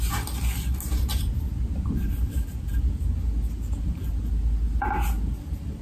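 Bristle paintbrush brushing and dabbing paint onto a sculpture's surface: faint, scratchy strokes now and then over a low room hum.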